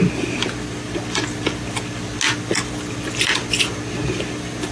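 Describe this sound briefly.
Close-up chewing of gamjatang, the Korean pork-bone stew: many short wet clicks and smacks from a mouth eating.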